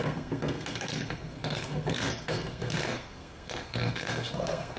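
Pen scratching across a plastic sole-protector sheet in short, irregular strokes as it traces around a sneaker's outline.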